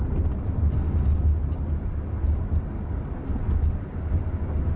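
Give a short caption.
Road and tyre noise inside the cabin of a Jaguar I-PACE electric car driving at speed: a steady low rumble.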